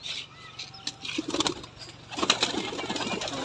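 Domestic pigeons in a wooden loft cooing, then a flurry of wing-flapping and rustling from about halfway through as a hand reaches into their pigeonholes.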